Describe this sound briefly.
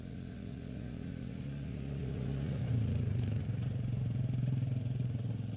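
A Polaris Sportsman 450 H.O. ATV's single-cylinder engine riding past on a sandy trail. Its pitch rises and dips repeatedly with the throttle.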